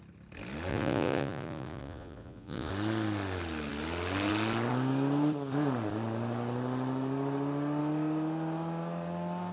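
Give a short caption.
Fiat 126p with a swapped-in 903 cc four-cylinder engine, revving hard and dropping back repeatedly through gear changes.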